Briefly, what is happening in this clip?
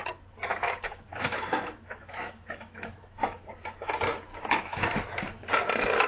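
Perplexus maze ball being twisted in the hands, its small steel ball rolling and clattering along the plastic track inside the clear plastic sphere in quick, irregular clicks and rattles.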